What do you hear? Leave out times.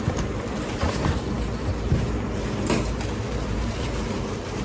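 Cardboard shipping box being cut open with a small knife and unpacked by hand: scattered scrapes, taps and rustles of cardboard and packing tape.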